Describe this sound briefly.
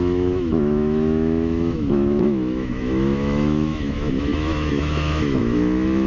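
Yamaha YZ450FX supermoto's single-cylinder four-stroke engine pulling hard through the gears, its pitch climbing in each gear and dropping back at each upshift, several times over.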